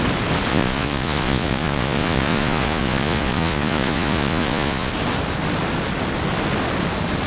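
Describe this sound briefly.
Wind rushing over the microphone of a camera on a moving vehicle.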